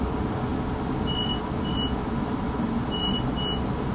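Four short high beeps in two pairs from a commuter train's door warning, the signal that the doors are closing, over the steady low hum of the standing train.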